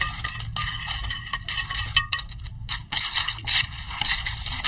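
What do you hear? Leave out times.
A large spoon scraping and stirring through shell-on cockles and salad in a clay mortar, with many small irregular clinks and clatters of shell against shell and against the mortar as the cockles are pushed off a plate into it and mixed.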